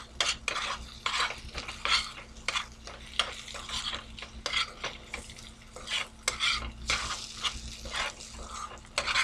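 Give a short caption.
Metal spoon scraping and tapping against a nonstick frying pan as scrambled eggs and onions are stirred and turned, with a frying sizzle underneath. The strokes come irregularly.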